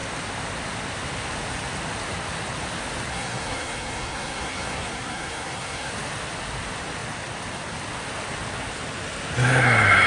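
Steady rush of river water. About nine and a half seconds in, a brief loud sound with a falling pitch cuts across it for about a second.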